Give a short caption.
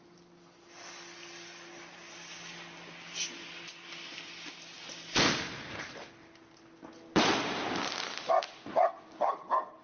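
A consumer firework set off.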